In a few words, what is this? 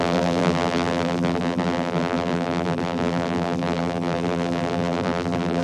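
air mover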